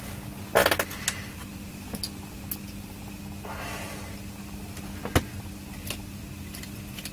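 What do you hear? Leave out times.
Screws being driven back into a small power supply's circuit board and metal case with a hand screwdriver.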